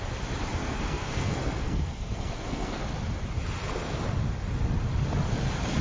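Small waves washing and lapping onto a sandy shore, swelling up about three and a half seconds in and again near the end, with wind buffeting the microphone.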